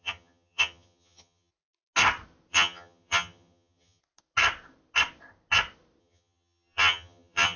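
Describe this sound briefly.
A coin scraping the coating off a Speetto instant lottery scratch card in about a dozen short, separate strokes, with brief pauses between groups of strokes.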